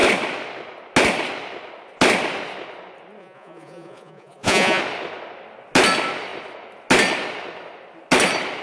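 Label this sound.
pistol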